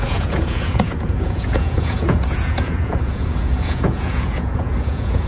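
Coolant being pumped out of a van's plastic coolant expansion tank with a small transfer pump: a steady low hum with scattered faint clicks and creaks.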